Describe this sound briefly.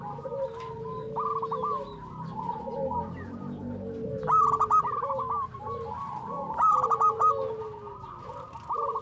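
Local zebra dove (perkutut) cooing.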